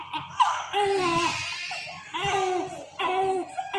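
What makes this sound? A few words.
baby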